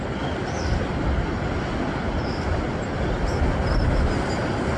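Small sea waves washing over shore rocks, a steady hiss of surf, with a gusty low rumble of wind on the microphone.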